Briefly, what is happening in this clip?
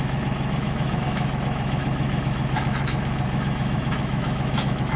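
John Deere tractor engine idling steadily, with a few sharp metal clinks as the three-point hitch lower arm is worked onto the blade's pin.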